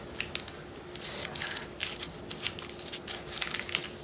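Small red-and-silver KitKat wrapper being torn open and crinkled by hand, with faint, irregular crackles throughout.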